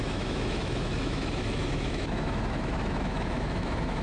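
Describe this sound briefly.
Helicopter engine and rotor noise heard from inside the cabin in flight: a loud steady drone with a few constant whining tones.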